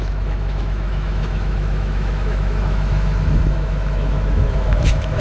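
Diesel engine of a 22-ton JCB JS220 excavator idling steadily, with a steady whine joining about halfway through and a few light clicks about four and a half seconds in.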